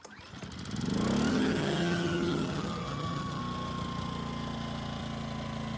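Westinghouse iGen2500 inverter generator's small four-stroke engine starting about half a second in, revving up, then dropping back and settling into a steady run.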